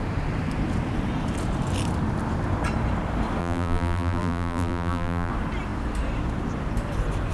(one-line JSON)
{"title": "Am Stadtpark, Schkeuditz, Deutschland - rathaussplatz schkeuditz", "date": "2018-02-12 17:42:00", "description": "Menschen, Autos, Straßenbahnendhaltestelle, etc. Aufgenommen am 12.2.2018 am späten Nachmittag. Aufnahme bei einem Soundwalk im Rahmen eines Workshops zu Klangökologie. Mit Beeke, Greta und Selma. ZoomH4n + RødeNT5", "latitude": "51.40", "longitude": "12.22", "altitude": "110", "timezone": "Europe/Berlin"}